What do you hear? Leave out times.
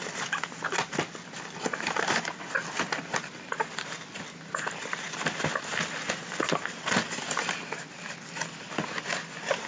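Newspaper and paper towel rustling and crinkling under a nest of African grey parrot chicks as they are stroked and shift about, with many small, irregular sharp clicks.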